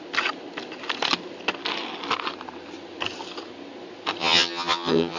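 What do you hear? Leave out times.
Die-cast Hot Wheels Dodge Viper toy car being handled and pushed about on a tabletop: irregular light clicks, scrapes and short rattles.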